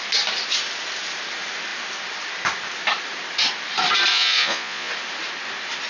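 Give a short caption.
Food sizzling steadily in a hot wok.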